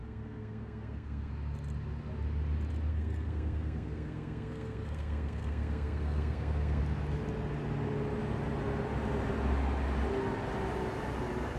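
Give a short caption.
Heavy military trucks' diesel engines running as the trucks drive past, the engine and tyre noise building and fading.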